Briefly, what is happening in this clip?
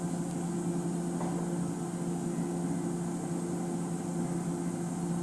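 Steady machine hum of shop equipment with a low droning tone.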